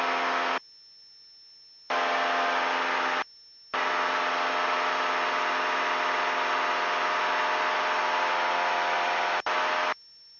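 Cabin drone of a Cessna 172's engine and propeller heard through the headset intercom, cutting in and out abruptly as the intercom's voice-activated squelch opens and closes. It drops out twice early on and cuts out for good about ten seconds in, leaving only a faint hum.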